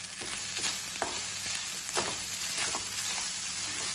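Garlic fried rice sizzling in a nonstick frying pan while a spatula stirs and scrapes it, with a steady hiss and short irregular scrapes and taps of the spatula against the pan.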